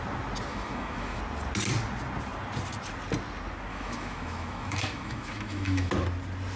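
Scattered light clicks and knocks of plastic and metal laptop parts being handled as the motherboard is worked loose and lifted from the plastic base. The loudest knock comes about one and a half seconds in, and four fainter ones follow.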